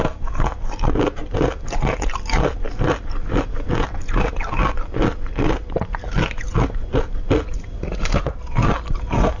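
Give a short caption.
Frozen matcha ice being bitten and chewed: a dense, unbroken run of crisp crunches and crackles.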